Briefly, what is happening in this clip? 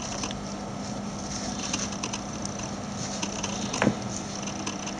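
Mongolian gerbils scurrying and rustling through wood-shaving and shredded-paper bedding, with scattered light clicks and scratches, over a steady low hum.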